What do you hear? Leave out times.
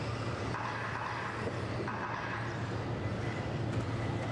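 Electric 1/10-scale 2WD RC buggies racing on an indoor dirt track.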